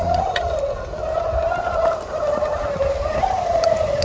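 Electric motor and gearbox of a radio-controlled scale crawler truck whining as it crawls over rock, the pitch rising and falling with the throttle. A few short sharp clicks come through, about half a second in and again near the end.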